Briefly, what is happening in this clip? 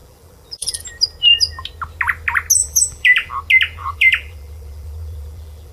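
A nightingale singing in about five loud phrases of rapid repeated notes and clicks, separated by short pauses, over a faint steady hum.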